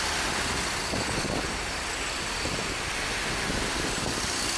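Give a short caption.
City street traffic: road vehicles running past with a steady traffic hum.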